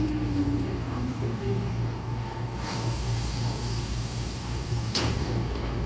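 Hankyu commuter train braking to a stop, its motor tone falling in pitch over a steady low hum, with a brief rush of air noise about three seconds in. Near the end the pneumatic double sliding doors start to open with a sudden burst of air.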